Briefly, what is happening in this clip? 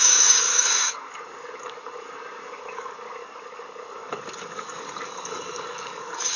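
Scuba diver breathing through an open-circuit regulator underwater.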